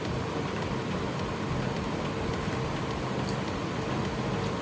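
Steady mechanical hum with an even rushing noise, like a running fan or air-conditioning unit, with a few faint clicks.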